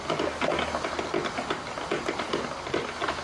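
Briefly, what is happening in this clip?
Mr. Coffee drip coffee maker brewing, with a fairly faint, dense run of small irregular clicks and pops.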